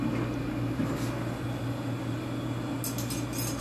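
Metal tongs setting a boiled piece of beef down on a plate: a few light clicks, then one sharp clink near the end, over a steady low hum.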